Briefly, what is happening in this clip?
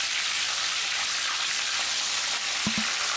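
Hot oil sizzling steadily as whole plucked egrets deep-fry in a small wok on a portable gas stove.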